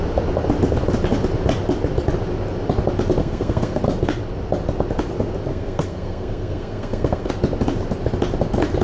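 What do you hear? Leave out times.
Laptop keyboard typing.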